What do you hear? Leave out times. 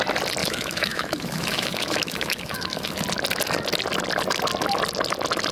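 Beef and vegetable stew bubbling steadily at a boil in a cooking pot.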